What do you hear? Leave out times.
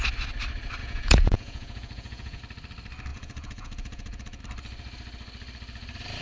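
Yamaha Raptor 700R quad being ridden at speed over a dirt track, its single-cylinder engine running under heavy wind noise on the helmet microphone.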